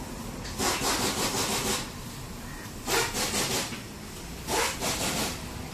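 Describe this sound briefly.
A few short bursts of noise.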